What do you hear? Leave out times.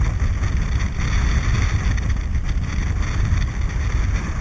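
Wind rushing over the microphone of a camera on a paraglider in flight: a steady low rumble that swells and eases slightly.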